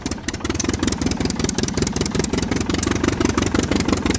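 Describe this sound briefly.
Tractor engine running with a fast, even chugging.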